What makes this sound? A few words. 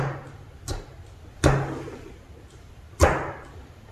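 slime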